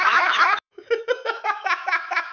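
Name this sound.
laughter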